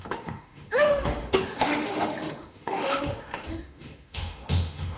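A metal ladle scraping and clinking against a wok and an aluminium stockpot as cooked duck pieces are scooped from one to the other. About five sharp knocks ring briefly.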